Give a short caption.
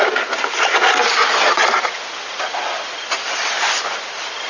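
Cardboard reel box being handled.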